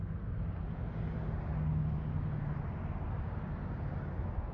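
An engine drone with a steady low hum, swelling about two seconds in and then easing off, as of a motor passing by.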